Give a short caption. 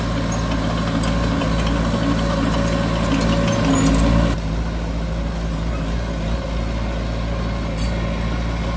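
Diesel engine of heavy earthmoving machinery running steadily under load.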